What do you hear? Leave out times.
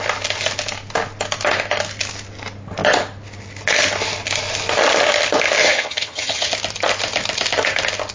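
Plastic orchid pots being squeezed and twisted to loosen the plant for unpotting: irregular crinkling and crackling of the flexing plastic, with small clicks of potting mix dropping into a plastic bowl.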